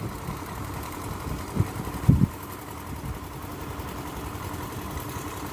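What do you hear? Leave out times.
An engine running steadily in the background: a constant hum with a faint steady tone. A few soft low thumps come through.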